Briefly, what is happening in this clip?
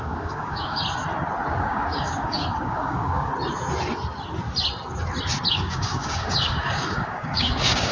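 Songbirds singing in the trees: short, high chirps, often in quick pairs, repeated throughout over a steady low background noise.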